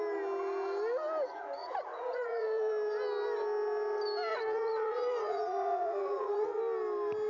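Wolves howling in chorus: several long howls at different pitches overlap and are held steadily, with short slides up and down here and there.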